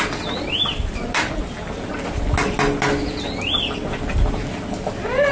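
A metal spatula clinking against an aluminium cooking pot: a few single clicks, then three quick ringing clinks about halfway through. Birds call in between, two short rising-and-falling chirps and a run of arching calls near the end.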